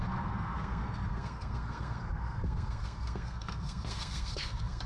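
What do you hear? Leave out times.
Scattered clicks and rustles of hoses and fittings being handled in a car's engine bay, over a steady low hum.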